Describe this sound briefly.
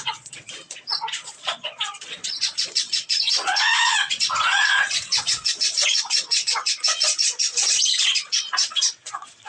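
A flock of budgerigars chattering and chirping rapidly and without a break, mixed with other aviary birds.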